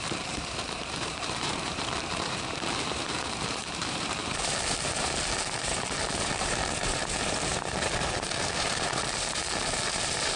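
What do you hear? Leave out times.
Wood fire blazing in a slit-log (Swedish torch) stove, crackling with occasional sharp pops over a steady hiss, with meat grilling on the grate above the flames.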